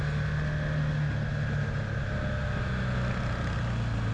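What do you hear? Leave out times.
Motorcycle engine running at road speed, its revs rising and falling through the bends.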